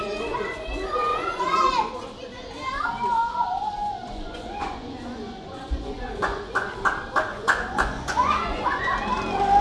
Essaouira, Baouakhir Mosquee, street life
Africa, Marocco, Essaouira, street